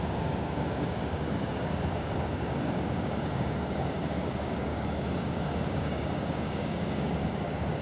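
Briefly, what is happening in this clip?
Steady drone of heavy machinery running.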